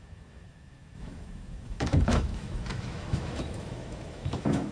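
A few sudden knocks and thumps over a low rumble; the loudest comes about two seconds in, with smaller ones later.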